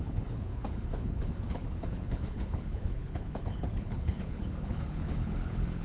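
Coaches of a KAI long-distance passenger train rolling past, with a steady rumble and repeated clicks as the wheels cross rail joints. A low steady hum comes in near the end.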